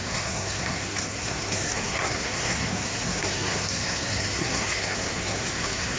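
Freshly chopped onions frying in hot oil in a kadai: a steady sizzle with scattered small crackles.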